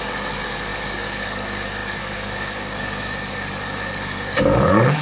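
Ford Focus Mk1 engine idling steadily through a freshly fitted open cone air filter, then revved sharply about four and a half seconds in, its pitch rising quickly and the intake getting much louder.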